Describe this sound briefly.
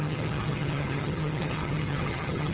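Steamship running.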